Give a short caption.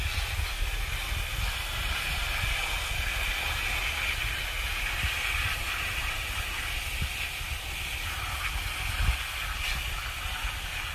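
Garden hose pistol-grip spray nozzle spraying a steady hissing jet of water onto rocks and gravel on a wire-mesh sifting screen, washing the dirt off.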